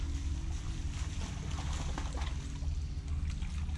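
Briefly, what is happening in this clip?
Hooked bass splashing and thrashing at the water surface on the line, with irregular sharp splashes over a steady low rumble.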